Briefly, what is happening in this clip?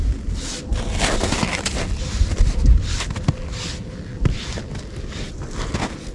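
Stiff hand brush sweeping sawdust off a freshly chainsaw-milled poplar slab, in quick repeated scraping strokes.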